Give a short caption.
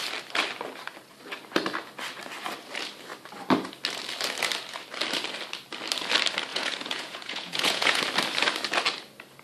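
Plastic packaging film crinkling and rustling as it is pulled and handled, along with knocks from the cardboard box and foam packing while a laptop is unpacked. The rustling comes in irregular stretches with sharp clicks.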